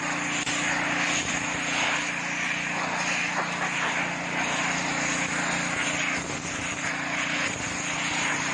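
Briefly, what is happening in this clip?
BlackStone B-PW 11/230 petrol pressure washer's 224 cc four-stroke engine running steadily.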